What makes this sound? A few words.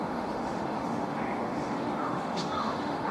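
birds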